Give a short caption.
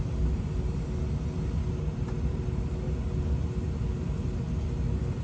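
Cabin noise of an Airbus A321-200 taxiing after landing: a steady low rumble from the jet engines at idle and the rolling gear, with a constant hum underneath.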